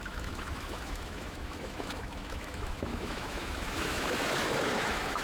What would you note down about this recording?
Sound of the waves, Very hot weather, Small port, Pat tide dock, Zoom H6 XY +Rode NT4